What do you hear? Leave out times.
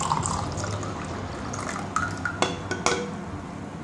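A fizzy dark drink poured from a can into a ceramic mug, splashing as the mug fills. A few light clinks follow.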